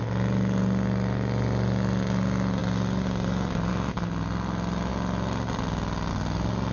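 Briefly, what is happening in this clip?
Scania V8 diesel engine of a truck-pulling truck running flat out under full load as it drags the pulling sled, a loud, steady note.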